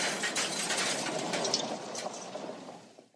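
Wooden toy trains clattering in a crash: a dense rattle of small knocks and clinks that fades away and stops just before the end.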